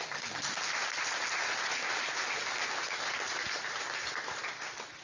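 A roomful of people applauding, starting at once and fading away over about five seconds.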